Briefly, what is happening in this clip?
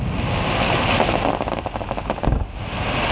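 Aerial firework shells bursting.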